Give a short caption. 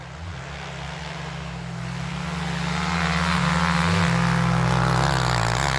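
A snowmobile and a quad (ATV) racing side by side under hard throttle, their engines growing steadily louder as they close in and pass near by.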